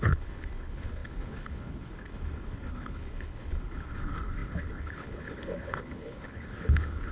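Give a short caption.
Underwater ambience picked up by a submerged camera.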